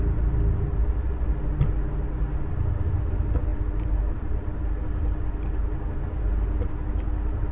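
A steady low mechanical rumble with a faint hum, plus a few light knocks as banana pieces are dropped into a glass blender jar.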